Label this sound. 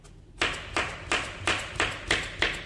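knife chopping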